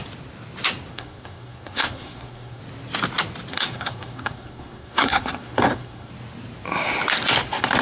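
Irregular clicks and taps of a laptop hard drive in its metal caddy being handled and pried out of the drive bay, with a few louder knocks around five and seven seconds in.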